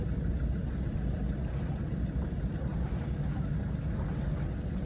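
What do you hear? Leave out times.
Engine of an off-road 4x4 running steadily at low revs, heard from inside the cab with a constant low rumble as it crawls down a stony track.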